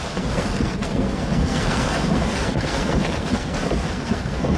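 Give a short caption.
Strong wind and rain making a steady rushing noise on the microphone.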